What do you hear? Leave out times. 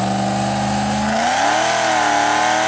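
Chevrolet Corvette ZR1's V8 making a full-throttle pull on a chassis dyno: the engine note and a high whine climb steadily in pitch, with a couple of brief breaks where the pitch drops and climbs again.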